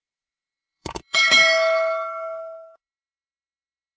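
A bell struck once about one and a half seconds in, just after two quick clicks, ringing and fading away over about a second and a half.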